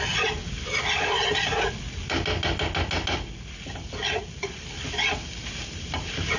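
Wire whisk stirring and scraping through crumbled browned sausage and flour in a frying pan, working the flour into the sausage grease. About two and a half seconds in, the whisk rattles quickly against the pan, about nine fast clicks in a second.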